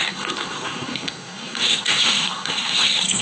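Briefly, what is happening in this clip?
Poodles growling in play while tussling over a toy, with scattered clicks and scuffles.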